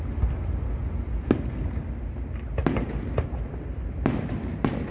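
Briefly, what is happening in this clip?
Aerial fireworks display.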